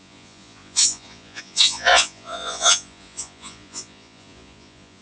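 Close-up eating sounds: a scattered series of short, sharp wet smacks and clicks from chewing and licking fingers, about seven or eight over a few seconds.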